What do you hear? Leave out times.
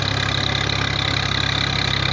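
Tractor engine running steadily at idle.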